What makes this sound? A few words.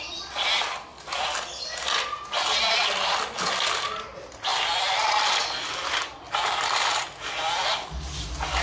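RC toy motor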